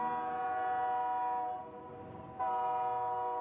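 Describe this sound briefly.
Diesel freight locomotive's multi-chime air horn sounding a chord in long blasts: a long, a long and a short.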